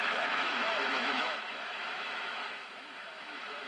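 Portable radio's speaker hissing with static, a faint voice coming through the noise: the Talking House TH5 transmitter's spurious third harmonic picked up at 4.5 MHz. The hiss is loudest in the first half and eases off about halfway through.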